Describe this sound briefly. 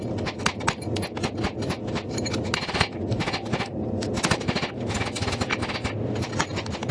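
Hand hammer striking red-hot steel on an anvil in rapid, repeated blows, forging the bar out: the stock being drawn down toward a handle.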